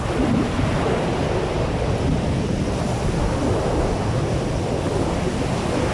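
Ocean surf breaking and washing up a sandy beach, a steady rushing wash, with strong onshore wind buffeting the microphone.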